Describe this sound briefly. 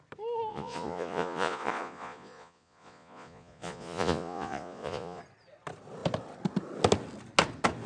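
Skateboard wheels rolling on a skatepark ramp, broken by repeated sharp impacts as boards and falling skaters slam onto the ramp surface, with voices shouting at times.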